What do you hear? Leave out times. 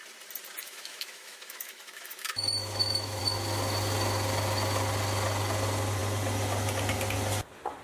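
Light metallic clicks and rattles as the mini lathe's four-jaw chuck and tooling are handled by hand.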